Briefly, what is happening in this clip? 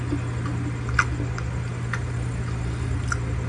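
Close-up wet chewing and mouth smacking of someone eating a steamed siomai dumpling.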